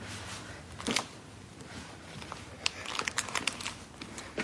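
Handling noise of a phone carried while walking: rustling with scattered sharp clicks and crackles, thickest about three to four seconds in.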